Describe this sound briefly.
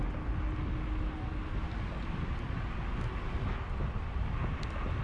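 Wind buffeting the microphone over a steady low rumble.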